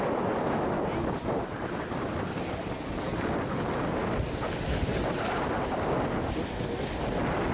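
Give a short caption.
Wind buffeting the microphone on a boat under way, over the steady rush and splash of choppy water.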